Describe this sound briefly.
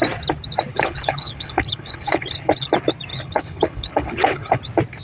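Newly hatched native chicken chicks cheeping in a fast run of short high peeps.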